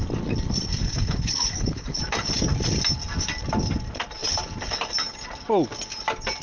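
A team of Belgian draft horses walking in harness over a snowy track: irregular jingling and clinking of harness chains and metal fittings, with hoofbeats and a low wind rumble on the microphone. A person says a short "Oh" about five and a half seconds in.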